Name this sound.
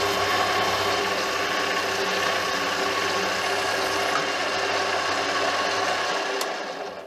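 lathe and file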